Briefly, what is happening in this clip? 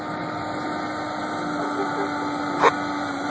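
Polaris Ultra RC float plane's electric motor and propeller whining as the plane runs across the water.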